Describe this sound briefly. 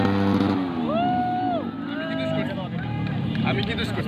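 Motorcycle engine revving up and down repeatedly as riders hold wheelies, with rising and falling swells of engine pitch several times, over the chatter of a crowd.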